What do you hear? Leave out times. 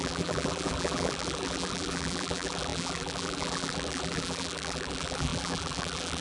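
Muddy flash-flood torrent rushing down a steep rocky slope, a steady, even rush of heavy water and spray.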